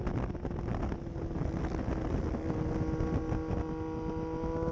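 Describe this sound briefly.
2012 Triumph Street Triple's 675 cc inline-three engine at race pace, its revs climbing and dropping again and again with gear changes and braking into corners. Wind rushing over the microphone runs under it.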